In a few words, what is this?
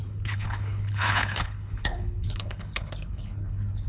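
rooster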